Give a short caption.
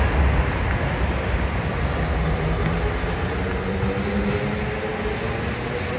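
Street traffic.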